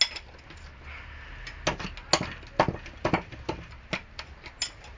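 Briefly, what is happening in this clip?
A hammer and hand tools tapping and clinking on the steel parts of a light truck's differential carrier: irregular sharp metallic taps.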